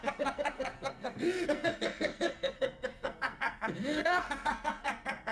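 Hearty male laughter in rapid, repeated 'ha-ha' pulses, about six a second. Around four seconds in it climbs higher and louder.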